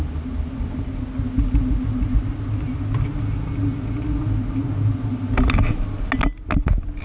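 Steady low drone of an SUV cabin while driving, then, over the last two seconds, a quick run of sharp, irregular clicks and creaks as the dash-mounted camera is handled and repositioned.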